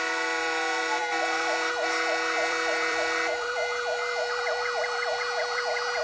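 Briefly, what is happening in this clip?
Several fire-vehicle sirens sounding together as a commemorative tribute at 'W' hour, switching between a fast warbling yelp and a slow rising-and-falling wail.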